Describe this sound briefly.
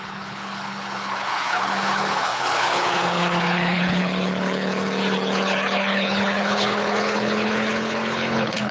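Ford Focus ST's turbocharged 2.5-litre five-cylinder engine driven hard, loudest as the car passes close.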